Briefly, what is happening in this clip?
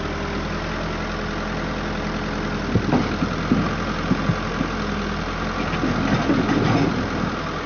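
Case 580 backhoe loader's diesel engine running steadily.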